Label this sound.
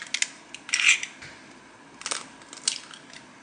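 food packet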